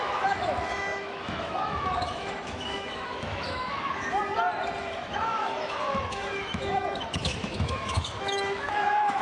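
Court sound of a basketball game in a sports hall: crowd voices and cheering, with a basketball being dribbled on the court and a run of sharp bounces near the end.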